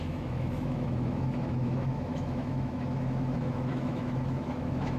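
A steady mechanical drone, like an engine or motor running, holding one unchanging pitch.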